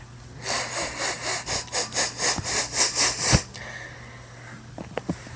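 A boy's breathy, near-silent laughter: quick puffs of breath, about five a second, for about three seconds. It stops sharply with a click, followed by a few faint clicks.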